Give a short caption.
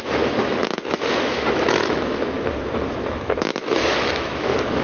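Fireworks show.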